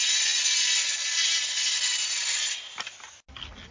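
Handheld electric circular saw running and cutting through a wooden plank, a loud hiss-like cutting noise over the motor's whine, which falls away about two-thirds of the way through. A single click follows.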